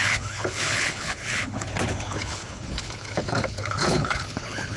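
Irregular rubbing and scraping with a few light knocks, over a steady low hum: handling noise aboard a small fishing boat while an angler plays a fish on a rod and baitcasting reel.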